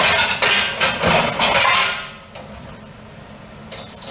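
Cutlery and dishes clinking and clattering as someone rummages for a knife, busiest over the first two seconds, with a few more knocks near the end.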